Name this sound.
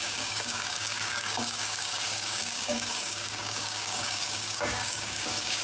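boiling caramel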